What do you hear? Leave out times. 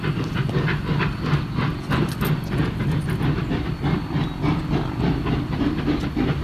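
Steam train running.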